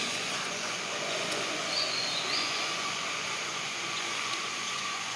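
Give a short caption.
Outdoor forest ambience: a steady insect drone.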